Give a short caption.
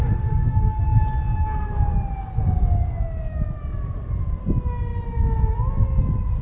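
A siren wailing.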